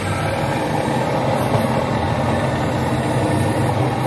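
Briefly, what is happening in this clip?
Radio-controlled scale Cat 336D excavator working: a steady mechanical motor hum that shifts in pitch and strength as the machine digs and swings.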